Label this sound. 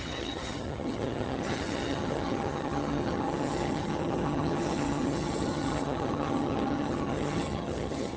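freight train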